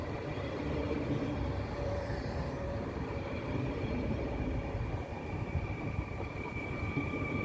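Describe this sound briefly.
A Stadler FLIRT electric multiple unit runs close past, with a steady rumble of wheels on the rails.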